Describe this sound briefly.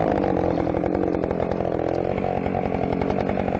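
Husqvarna 572 XPG chainsaw idling.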